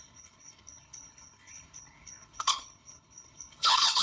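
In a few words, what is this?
junglefowl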